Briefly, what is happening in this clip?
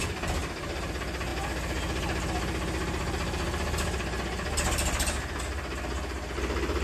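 An engine running steadily at idle, with a couple of brief clatters.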